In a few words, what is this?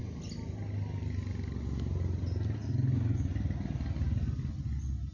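engine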